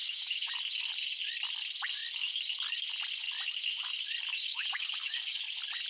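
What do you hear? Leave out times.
A dense night chorus of many frogs calling at once: a steady mass of rapid, high clicking and chirping, shot through with many short downward-sliding calls.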